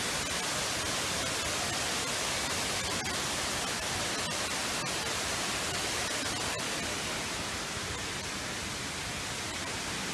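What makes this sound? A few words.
waterfall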